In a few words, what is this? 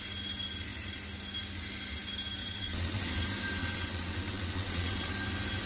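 grinding machine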